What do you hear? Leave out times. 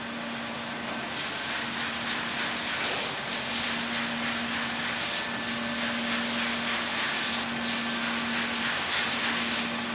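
Bakery production-line machinery running, a conveyor carrying trays of hamburger buns to the oven.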